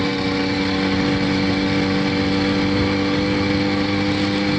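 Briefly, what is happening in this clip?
80cc two-stroke motorized-bicycle engine kit running flat out as the bike works toward its top speed, its pitch climbing slowly and evenly.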